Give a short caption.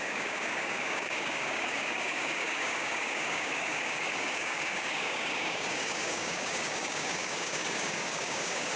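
Rocky mountain river rushing over boulders in small white-water cascades: a steady, full rush of water.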